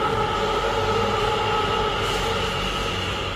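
Steady, monster-like mechanical drone, several held tones over a low hum, from an LENR reactor running during its excess-heat process, as the on-site explanation has it.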